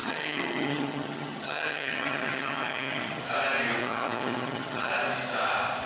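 A man's voice speaking into a microphone, carried over a PA in a reverberant hall, in phrases of about a second each.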